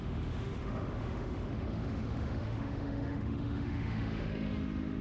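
Wind rumbling over the microphone of a moving bicycle, with a motor vehicle's engine running close by, its hum growing stronger in the second half.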